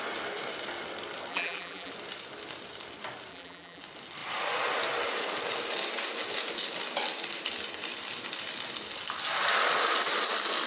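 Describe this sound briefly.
Deep-frying sizzle of dhuska batter (ground rice and chana dal) in a kadai of hot oil. The sizzling surges louder as each new ladleful goes into the oil.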